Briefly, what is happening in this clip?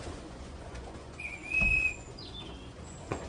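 Racing pigeons flapping their wings as they fly down and land on the loft, with cooing.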